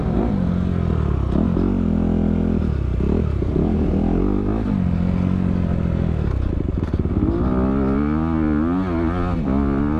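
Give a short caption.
Dirt bike engine under hard riding, its pitch rising and falling over and over as the throttle is worked over rough trail, heard from the rider's helmet camera.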